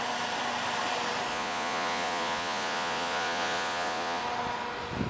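Snow cannon running: a steady fan-like whoosh with a faint even hum. Near the end, wind buffets the microphone in low gusts.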